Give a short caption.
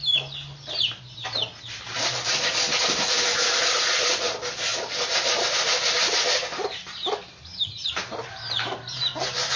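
Guinea pigs chewing fresh grass: a rapid run of small crunches, over many short, high chirps that fall in pitch.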